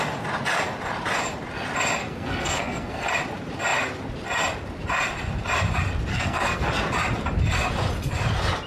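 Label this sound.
woodworking tool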